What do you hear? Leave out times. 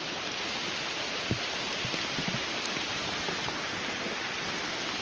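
Steady rain falling on stone and foliage.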